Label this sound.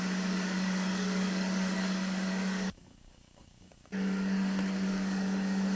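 human humming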